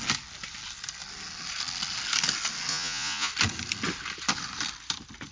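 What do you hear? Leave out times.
Skateboard wheels rolling over rough concrete, with several sharp clacks and knocks of the board slapping the ground and hitting a concrete box.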